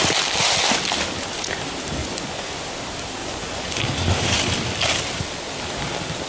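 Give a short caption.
Dry twigs and leaves rustling and crackling, with a few sharp snaps, as small wild persimmons are picked from the branches.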